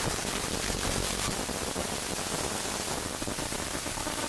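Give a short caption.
Dense crackle and static hiss with scattered sharp pops, over faint, muffled, wavering tones: a heavily degraded, record-like noise collage.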